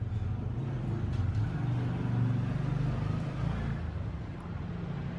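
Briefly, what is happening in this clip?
A motor vehicle's engine running.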